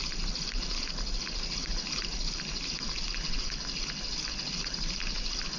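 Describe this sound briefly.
Spinning reel being cranked on a lure retrieve.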